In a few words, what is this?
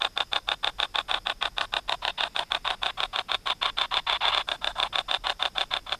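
spirit box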